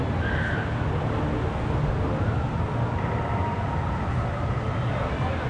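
Woody Woodpecker's Nuthouse Coaster, a small steel family roller coaster, with its train rolling along the track in a steady low rumble. Faint, wavering high voices sound over it.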